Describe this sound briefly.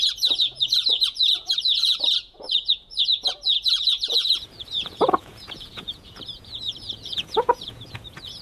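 Baby chicks peeping over and over.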